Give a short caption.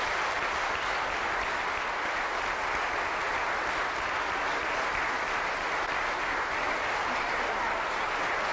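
Church congregation applauding steadily for a long stretch.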